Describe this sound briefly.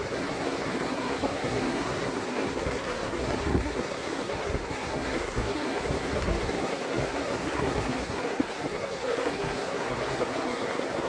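Heavy rain falling steadily, an even hiss of rain.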